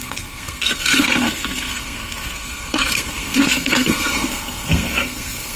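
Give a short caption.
Raw chicken sizzling in hot mustard-oil masala in a large aluminium pot, with frequent clinks and scrapes of a metal slotted spoon against the pot as the chicken is stirred.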